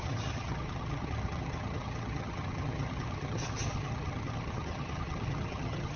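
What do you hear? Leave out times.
Diesel dump truck engines running steadily, with a few short air-brake hisses.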